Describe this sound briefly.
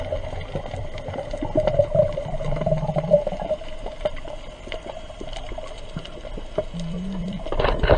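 Muffled underwater sound picked up through an action camera's waterproof housing.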